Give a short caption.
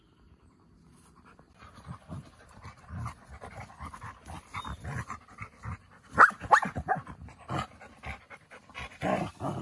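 A husky and wolfdog pups play-wrestling up close.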